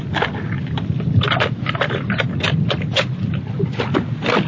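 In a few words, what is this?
fly box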